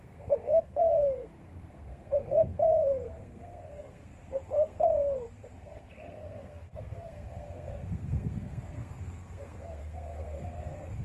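Spotted dove (tekukur) cooing: three loud coo phrases about two seconds apart, each two short notes followed by a longer falling note. Fainter coos follow in the second half over a low rumble.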